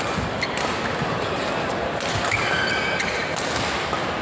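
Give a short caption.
Badminton rackets striking a shuttlecock during a doubles rally: sharp hits at irregular intervals, over steady background chatter of voices in the hall.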